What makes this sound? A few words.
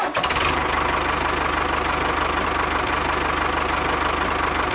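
tractor engine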